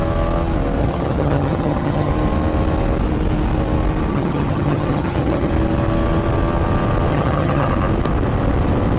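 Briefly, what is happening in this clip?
Bajaj Dominar 400's single-cylinder engine at full throttle, climbing through the gears.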